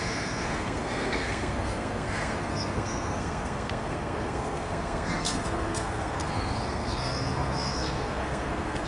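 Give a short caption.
Small birds chirping now and then, short high chirps that bend up and down, over a steady outdoor background hiss.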